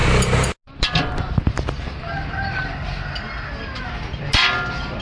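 A rooster crowing, with a few sharp metallic clicks of spanners on the steering linkage about a second in.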